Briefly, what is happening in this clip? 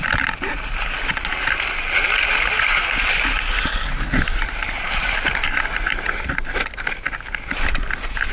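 Footsteps in sneakers on a wet, slushy sidewalk, with the continual scraping swish of an inflatable snow tube being dragged over the snow. Short crunching clicks sound through it.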